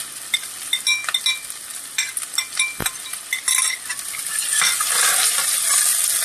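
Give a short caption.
Chopped onions and green chillies scraped off a glass plate with a steel ladle into hot mustard oil: a run of sharp clicks and taps of the ladle against the plate and pan.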